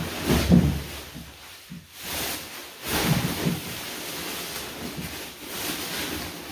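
Nylon backpack rain cover rustling in irregular bursts as it is pulled and stretched over the top of a backpack.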